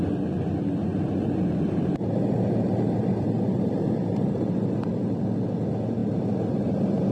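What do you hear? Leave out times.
Airliner's engines running steadily, heard inside the passenger cabin as the plane descends toward landing: an even noise with a low steady hum.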